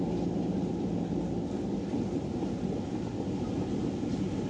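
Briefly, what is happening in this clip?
Steady, muffled underwater rumble of circulating water in a reef aquarium tank, with a low hum from the tank's pumps running under it.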